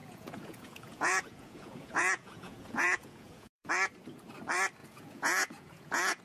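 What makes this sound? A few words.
bird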